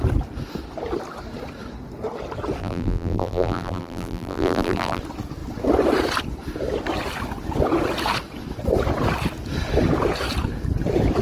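Wind buffeting the microphone with a steady low rumble, and small waves lapping over seaweed at the water's edge in irregular swells.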